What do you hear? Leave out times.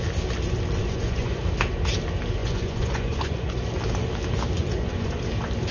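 A gloved hand smearing and working a soft margarine and powdered-sugar frosting against a granite countertop: soft squishing and patting, with a few light clicks, over a steady low hum.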